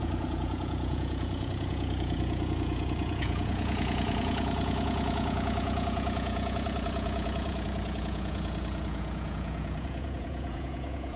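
A Bobcat E35i mini excavator's 24.8 hp Tier 4 diesel engine idling steadily. There is a sharp click about three seconds in, after which the engine sound gets a little louder and a higher steady tone joins it for a few seconds.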